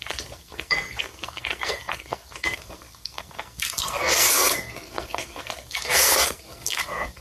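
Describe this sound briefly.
Chewing with many small wet clicks, broken by Jjapagetti noodles being slurped in noisy rushes.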